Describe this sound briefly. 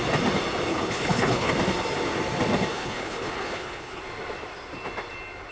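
Melbourne Metro X'Trapolis 100 electric suburban train approaching.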